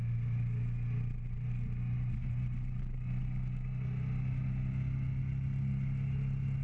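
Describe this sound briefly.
Motorcycle engine running at a steady cruise, heard from on the bike: an even low drone that holds its pitch, with a faint high whine above it.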